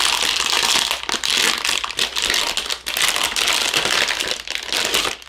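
Packaging crinkling and rustling by hand as a laser engraver's laser module is unwrapped. The handling is dense and irregular and stops near the end.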